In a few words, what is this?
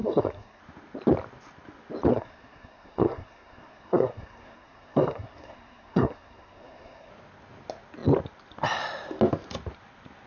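swallowing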